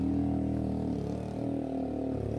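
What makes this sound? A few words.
vehicle engine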